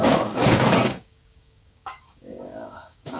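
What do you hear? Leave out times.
Metal pressure-washer fittings and unloader parts clattering as they are handled and tossed aside, in irregular bursts.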